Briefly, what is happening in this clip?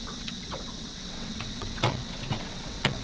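Sharp knocks and taps in a small aluminium dinghy as a whiting is landed.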